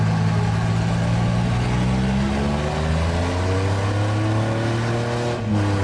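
1990s GMC full-size pickup doing a burnout: the engine is held at high revs while the rear tyres spin and smoke, with a steady hiss underneath. The engine pitch climbs slowly over a few seconds, drops briefly near the end, then settles back to a lower note.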